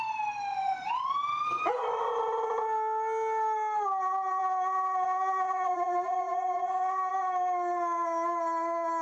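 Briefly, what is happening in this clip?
A fire engine siren falls in pitch.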